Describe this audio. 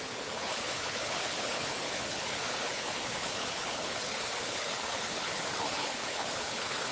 Sound effects > Human sounds and actions
Trevi Fountain Rome2022
Recording made in front of Rome's Trevi Fountain in mid-morning with few people around.
fountain, Rome, Trevi